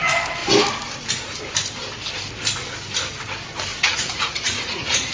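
A dog: a short whine just under a second in, then a string of short, sharp, irregular sounds.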